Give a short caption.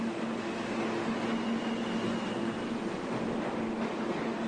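New York City Subway R160 train pulling out of an underground station and running past at close range.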